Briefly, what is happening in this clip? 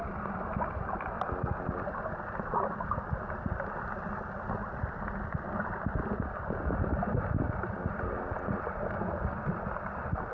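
Muffled underwater noise picked up by a submerged camera: a steady watery rush with frequent low knocks and thuds.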